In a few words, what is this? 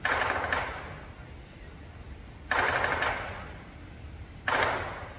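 cymbals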